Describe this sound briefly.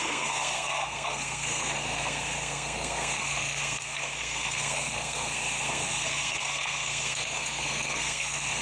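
Fire hose spraying water onto a burning car: a steady rush of spray and water striking the car, with a steady low hum beneath.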